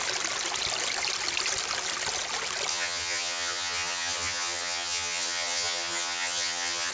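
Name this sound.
creek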